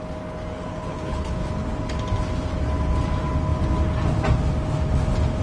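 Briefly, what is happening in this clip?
Tram running along the rails, heard from on board.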